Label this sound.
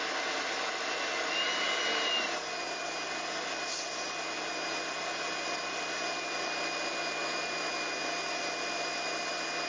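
pressure washer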